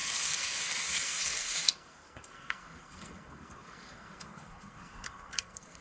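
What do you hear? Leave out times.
Aerosol spray can spraying onto a car's gearbox casing.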